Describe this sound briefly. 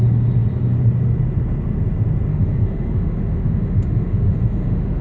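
Truck engine and road noise heard from inside the cab while driving slowly: a steady low rumble.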